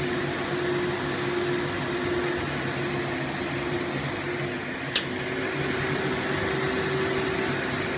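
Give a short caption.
Pacific PR-90 kitchen exhaust hood's mixed-flow fans switched on with a click, spinning up to a steady whirring hum.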